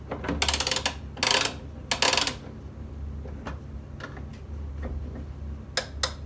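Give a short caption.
A 1920s German oak pendulum wall clock being wound with its key: the movement clicks in three short bursts of rapid clicking as the key turns, with a few single clicks before and after.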